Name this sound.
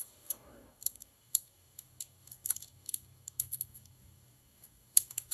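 combination padlock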